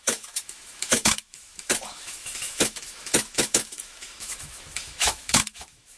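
Airsoft guns firing single shots, about fifteen sharp pops at irregular intervals, some in quick pairs or threes.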